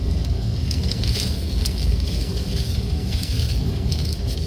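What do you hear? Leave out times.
Cabin noise inside an Airbus A330-300 taxiing: a steady low rumble.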